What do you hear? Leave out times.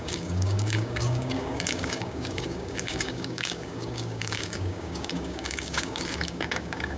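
Hands stretching, squishing and folding glossy metallic slime, making frequent short, sharp clicks and pops.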